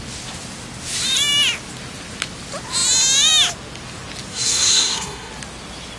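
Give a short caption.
A very young kitten mewing again and again: about nine short, high-pitched calls, each rising and falling in pitch.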